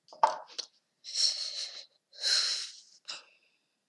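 Two short clicks in the first second, then a person breathing out hard twice, each breath about a second long, close to the microphone.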